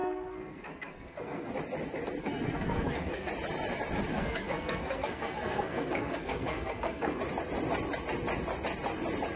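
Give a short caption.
KRL commuter electric multiple unit passing close by.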